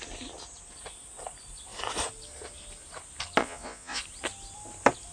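Close-miked eating sounds: chewing, a slurp of chilled acorn jelly soup from a wooden spoon, and sharp clicks of utensils and mouth. A steady high insect drone runs underneath.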